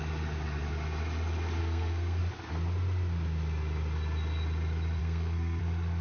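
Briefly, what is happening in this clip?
Heavy earthmoving machine's diesel engine running steadily.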